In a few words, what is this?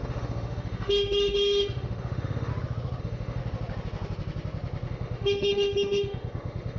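motorcycle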